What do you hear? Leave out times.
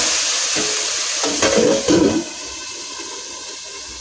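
Cooked amaranth (cholai) greens tipped into hot mustard-oil tadka in a steel kadhai.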